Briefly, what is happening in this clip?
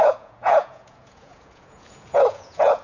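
A dog barking at sheep: seven sharp, loud barks, mostly in quick pairs.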